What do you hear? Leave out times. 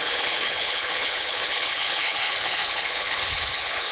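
Corded 220 V electric drill with a 10 mm chuck running.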